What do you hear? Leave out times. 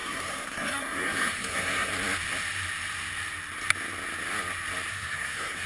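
Dirt bike engine heard from the rider's helmet, revving up and down again and again as the bike is ridden along a trail, with wind rushing over the microphone.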